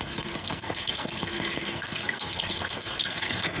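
Purple degreaser poured in a steady stream into a stainless steel kitchen pan, splashing as the pan fills.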